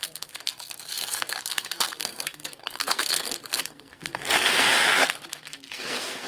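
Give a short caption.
Foil trading-card pack wrappers crinkling and rustling as they are handled and opened by hand, an irregular crackle.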